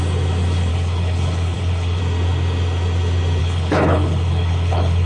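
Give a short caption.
A steady low machine hum.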